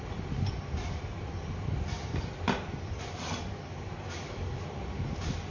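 Light metallic clicks and knocks of steel gearbox parts being fitted into a motorcycle crankcase, a handful of separate taps with the loudest about two and a half seconds in, over a steady low hum.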